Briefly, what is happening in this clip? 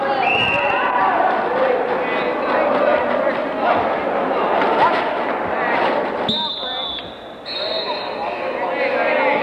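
Game sounds of wheelchair rugby on a wooden gym floor: players' indistinct voices throughout.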